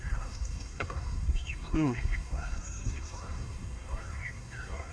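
Small birds chirping on and off over a steady low rumble, with one short honk-like call about one and a half seconds in.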